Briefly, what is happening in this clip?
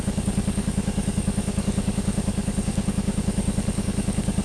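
Steady low electrical hum and buzz with a faint high whine, unchanging throughout: the noise of a blank stretch of videotape after the broadcast has ended.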